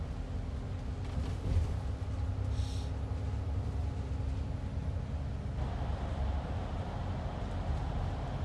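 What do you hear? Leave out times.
Double-decker bus cruising on an expressway, heard from the upper deck: a steady low engine and road rumble with a constant hum.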